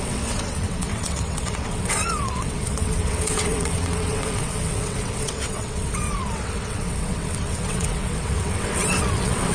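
Young kitten mewing three times, each a short high call falling in pitch, with a few sharp clicks over a steady low hum.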